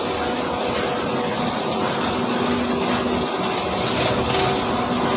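Steady mechanical rumble and hum of a metro station escalator shaft, with a few faint steady tones running through it.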